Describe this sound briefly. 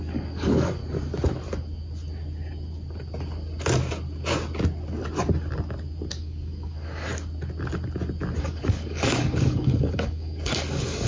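Hands handling a cardboard shipping box: plastic and packing tape crinkling, the rasp of tape being pulled, and scattered taps and knocks on the cardboard.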